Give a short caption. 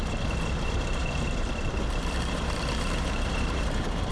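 A go-kart's Honda GX200 single-cylinder four-stroke engine running steadily under a broad rush of noise.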